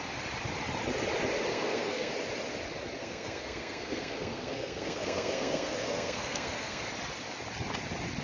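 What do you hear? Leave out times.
Rough storm waves breaking and washing onto a rocky pebble shore.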